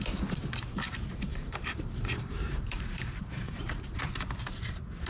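Scattered light clicks and rattles of plastic wiring parts being handled with gloved hands: the oxygen-sensor wire and its connector being pressed into the plastic harness channel on a BMW 325i engine. A low, steady rumble lies under them.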